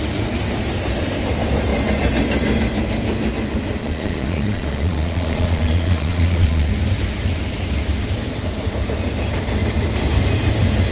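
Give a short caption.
Double-stack container freight cars rolling past, their steel wheels running over the rails in a steady, loud, low noise.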